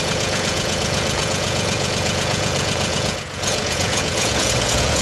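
Tractor engine running steadily. It breaks off briefly a little before three and a half seconds in and comes back, with a heavier low rumble near the end.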